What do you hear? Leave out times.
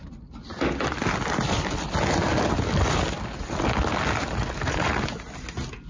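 Crumpled paper packing rustling and crinkling as it is pulled out of a cardboard box and opened out by hand.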